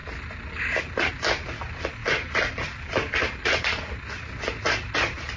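A deck of tarot cards being shuffled by hand: a run of short, crisp card snaps, two or three a second, starting about a second in.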